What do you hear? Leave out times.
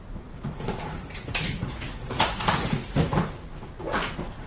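Upper Deck Artifacts hockey card packs being torn open by hand, the wrappers crinkling and the cards sliding and flicking against each other in irregular bursts.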